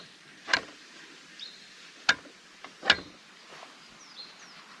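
Steel palette knife working thick paint on a canvas: four short scrapes and taps, with a few faint high bird chirps between them.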